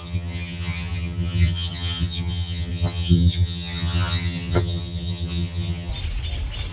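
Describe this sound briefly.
Outdoor ambience of birds chirping and calling.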